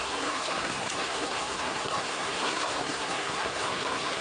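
Steady rushing of running water, with a few faint, short chirps above it.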